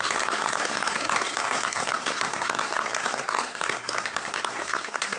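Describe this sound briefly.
Audience applauding.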